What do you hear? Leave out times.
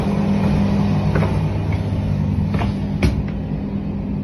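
A steady low hum, with a few soft footfalls and creaks from someone walking through the room.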